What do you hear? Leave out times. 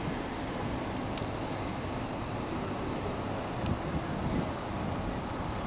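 Steady running noise of motor vehicles and road traffic, with a few faint light clicks.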